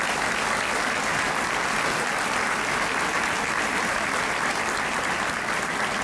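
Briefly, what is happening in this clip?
An audience applauding: a roomful of people break into clapping all at once and keep it up steadily.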